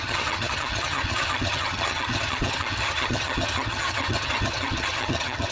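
Suzuki LT-Z400 ATV's electric starter cranking its single-cylinder engine, with even chugs at about three or four a second, and the engine never catches. The carburetor is flooded with fuel, which the owner blames on a float valve that is not shutting the fuel off.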